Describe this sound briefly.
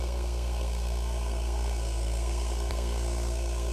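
2013 BMW 335i's N55 turbocharged inline-six cold-starting through a catless CTS Turbo downpipe and M Performance exhaust with its flap open.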